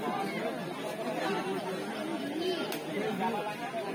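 Spectators chattering, several voices overlapping. There is one sharp click about three seconds in.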